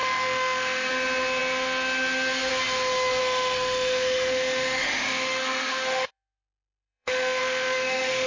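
CNC router spindle running with a steady, high, unchanging whine over a rushing noise; the sound cuts out completely for about a second near the end, then comes back the same.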